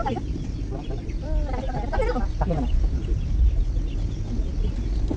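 Chickens clucking in short calls, a few at the start and a cluster about one and a half to two and a half seconds in, over a low steady rumble.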